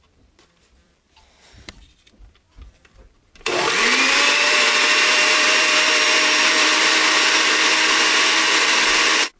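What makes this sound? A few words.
blender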